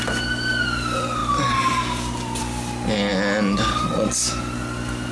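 A siren wailing: one slow fall in pitch, then about three seconds in it starts over and climbs again. A steady low hum runs underneath.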